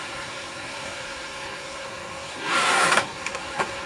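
A wide flat watercolour brush dragged across paper: one short scratchy swish about three seconds in, followed by a couple of faint ticks. A faint steady hum runs underneath.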